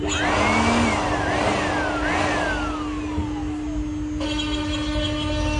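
Electric power tool motor spinning up to a high whine, its pitch dipping twice as if under load, then winding down in a long falling whine. The sound starts and stops abruptly, with a steady low hum underneath.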